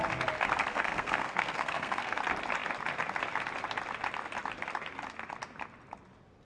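Theatre audience applauding, a dense patter of many hands that slowly thins and dies away about five and a half seconds in.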